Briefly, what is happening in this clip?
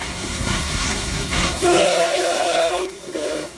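Steam locomotive whistle, pulled by its cord, sounding two blasts of several notes at once.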